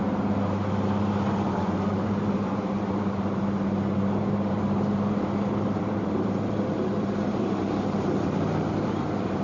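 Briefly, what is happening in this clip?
Heavy diesel truck engines pulling uphill in a steady, unchanging drone, with other road traffic passing.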